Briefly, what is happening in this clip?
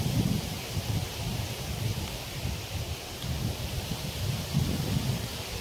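Wind buffeting the microphone outdoors.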